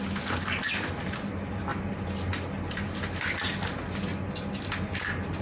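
Green-cheeked conure bathing in a steel water dish: irregular short splashes and rustling wing flaps.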